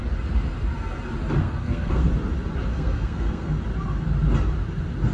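KiHa 58 series diesel railcar heard from its cab while moving slowly: a steady low rumble of the diesel engine and running gear, with a few short clacks from the wheels over rail joints and points.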